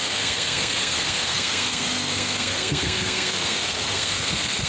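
Hurricane wind and driving rain lashing, a loud, steady rushing noise with no letup.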